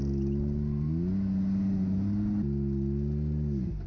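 Can-Am Maverick X3 Turbo side-by-side's turbocharged three-cylinder engine running hard at high, fairly steady revs. The pitch climbs about a second in, the sound jumps abruptly a little past halfway, and the revs drop off near the end.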